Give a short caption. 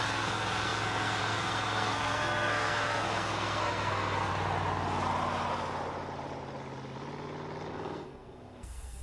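Old Ford one-ton truck driving, heard from inside the cab as a steady low rumble.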